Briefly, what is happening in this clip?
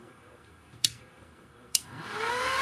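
A Wester Mini 220T welding inverter powering up. A few clicks come first.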